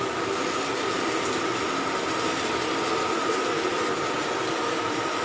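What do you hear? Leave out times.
Steady, dense machinery noise with a constant high whine running underneath, typical of a ship's engine room.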